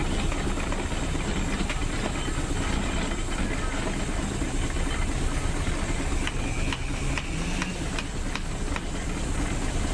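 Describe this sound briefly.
Small steam traction engine lettered Geiser Mfg Co running as it is driven, its exhaust chuffing in a quick, even beat with steam hissing.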